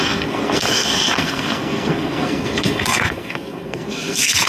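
Steady courtroom room noise, with a few sharp knocks about two and a half seconds in and a short rustle near the end.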